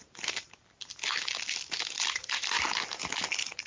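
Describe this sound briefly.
Foil wrapper of a Panini Prizm football card pack crinkling in the hands.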